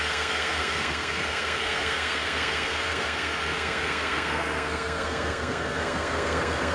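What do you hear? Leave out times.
Yanmar DE26 boat's diesel engine running steadily under way, with an even low throb and the rush of water behind the stern.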